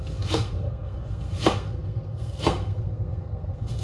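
Knife chopping cabbage on a plastic cutting board: four sharp chops, about one a second.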